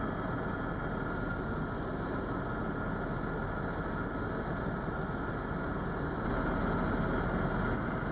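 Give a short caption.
Eurocopter EC130 Ecostar helicopter in flight, heard from inside the cabin: a loud, steady drone of turbine and rotors with a faint whine that shifts slightly a couple of times.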